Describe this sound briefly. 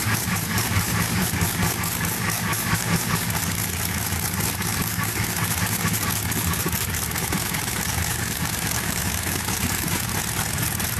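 Rolls-Royce Griffon Mk 58 V12 aero engine in a tractor-pulling tractor, running steadily at idle on a test run.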